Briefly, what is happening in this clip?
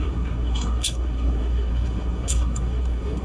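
A person chewing salted, pressed cucumber pickle, with many irregular sharp crunches and clicks throughout. A steady low hum sits under it.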